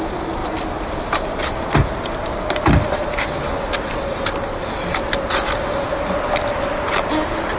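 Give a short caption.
Car door opening and a person climbing out of the car.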